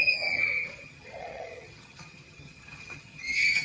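Young children squealing in the background: a high-pitched, sliding squeal in the first second and a shorter one near the end.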